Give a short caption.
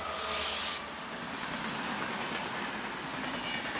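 A train passing at speed.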